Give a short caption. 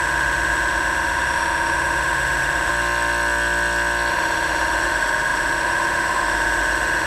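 CNC milling machine cutting grooves into a metal shaft held on a rotary axis: a steady, unchanging high whine of several tones over a low machine hum.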